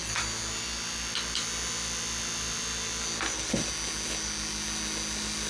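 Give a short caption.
Dual plasma arc of an electric arc lighter buzzing faintly and steadily between its electrodes, with a few light clicks. The arc is audible though the flame-free spark is hard to see.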